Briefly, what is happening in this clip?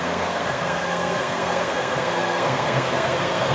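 Homemade mini 3D printer running a print: a steady whir of its cooling fans under the shifting whine and buzz of the stepper motors as the print head and bed move.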